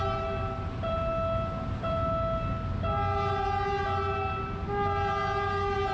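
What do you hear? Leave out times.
Diesel locomotive sounding its multi-tone horn in a long series of repeated blasts, some short and some long, as a warning while approaching a level crossing, over the low rumble of its engine.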